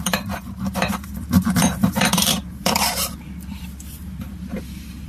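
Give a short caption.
A metal knife and fork clink and scrape against a porcelain plate while cutting through a soft stuffed potato cake.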